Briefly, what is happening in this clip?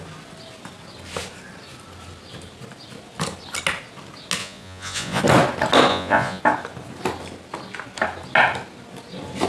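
Irregular knocks, clicks and clinks of metal fan-motor parts and hand tools being handled on a workbench as an electric fan motor is taken apart.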